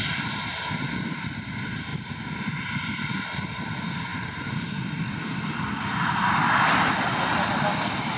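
Airbus A319's twin CFM56 jet engines at takeoff thrust as the airliner rolls down the runway and lifts off. The steady engine noise grows louder with a higher hiss about two-thirds of the way in.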